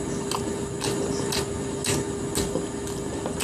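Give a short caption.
Close-up chewing of crispy fried chicken pakora.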